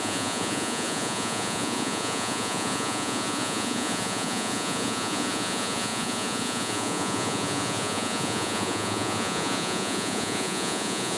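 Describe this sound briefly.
Mar-Masz MS DNS-200-55 double-shaft multi-rip saw being switched on and running.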